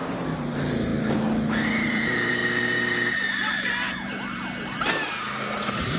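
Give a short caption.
Police car sirens wailing over car and motorcycle engines in a movie chase sequence, mixed with a film score.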